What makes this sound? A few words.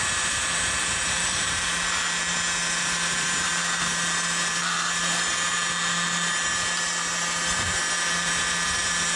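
electric blower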